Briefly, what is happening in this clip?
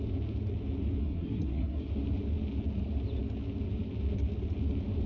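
Wind rumbling over an action camera's microphone while cycling, with road noise mixed in; a steady low rumble that does not let up.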